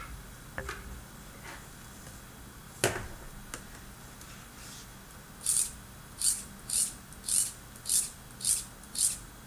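A few light clicks of plastic kit parts being handled, then string rubbing as it is drawn through the plastic pulleys of a Robotis OLLO tower crane, in about ten short scraping strokes, roughly two a second.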